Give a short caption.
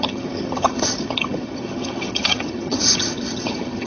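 Close-up chewing and wet mouth clicks of someone eating.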